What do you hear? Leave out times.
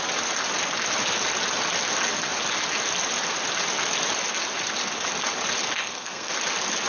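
Steady heavy rain on a tin roof, with runoff pouring from the roof edge and a few sharper drop taps here and there.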